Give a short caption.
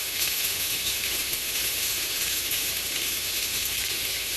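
Two New York strip steaks frying in oil in a pan: a steady sizzle with many fine crackling pops.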